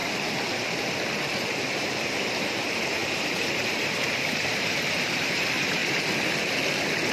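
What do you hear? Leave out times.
Mountain stream water running steadily over rock, an even rushing with no breaks.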